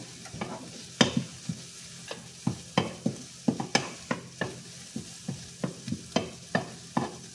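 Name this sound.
stirring spoon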